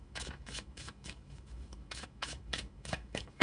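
Tarot cards being shuffled by hand: a run of short, irregular card flicks and slides.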